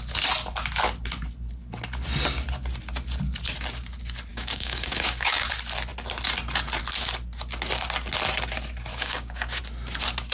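A 1991 Fleer basketball card pack's paper wrapper being torn open and crinkled by hand, in irregular ripping and rustling bursts, loudest about half a second in and again around five and a half seconds in.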